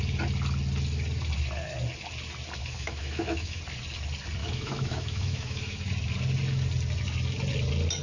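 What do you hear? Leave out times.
Chicken caldereta simmering in an aluminium pot over a gas burner, with a steady low rumble and light bubbling hiss.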